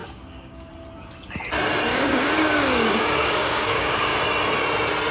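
Handheld hair dryer blowing hair: a steady, loud rush of air that cuts in suddenly about one and a half seconds in, after a quieter start.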